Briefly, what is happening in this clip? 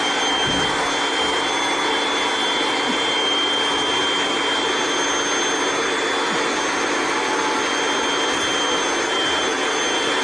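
A vacuum cleaner running steadily, a loud rushing noise with a constant high whine, held to a dog's coat through its hose.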